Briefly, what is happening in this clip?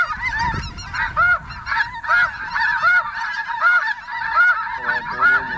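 A flock of snow geese calling: many short, high, yelping calls overlapping and repeating.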